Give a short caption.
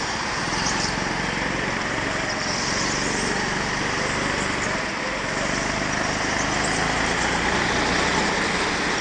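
Go-kart's small engine running at speed, recorded from on board, its note rising and falling as the kart accelerates out of corners and eases into them.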